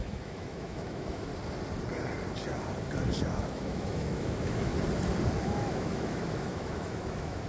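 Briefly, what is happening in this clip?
Ocean surf breaking and washing up the beach, swelling and easing in waves, with wind buffeting the microphone.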